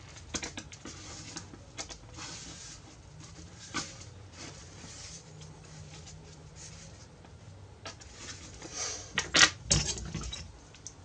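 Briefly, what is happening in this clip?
Short scratchy strokes of hand work on the outer edge of a padauk wood rosette, easing it because it fits too tight.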